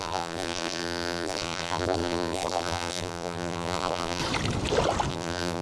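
Water splashing and lapping as a small brown trout, hooked on a fly, thrashes at the surface and is played in. There are short irregular splashes and ticks, the sharpest a little under two seconds in.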